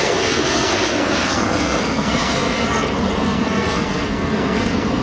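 Missile launched from a warship: the rocket motor gives a loud, steady roar with a slowly sweeping, whooshing tone.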